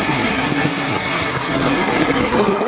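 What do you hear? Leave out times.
2006 Triumph Daytona 675's inline-three engine accelerating hard through the gears.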